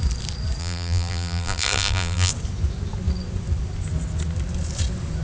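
An insect giving a thin, steady high-pitched call that breaks off about one and a half seconds in. Just then comes a short burst of rapid sharp clicks, the loudest sound here, with a few fainter clicks later.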